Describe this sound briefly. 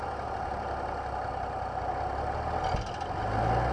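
Nissan GU Patrol's TD42 straight-six diesel engine running as the four-wheel drive is driven along a sandy dune track.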